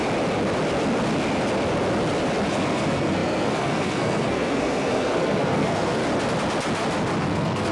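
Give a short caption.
A mascletà firecracker barrage: a dense, continuous rattle of firecrackers going off in rapid succession.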